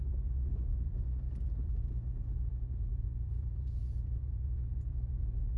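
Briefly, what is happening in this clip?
Jeep engine and tyres at a slow drive, heard from inside the cab: a steady low rumble as it rolls across a wooden-decked one-lane bridge and onto gravel.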